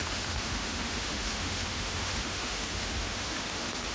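Heavy rain falling steadily, with a few single drops tapping close by.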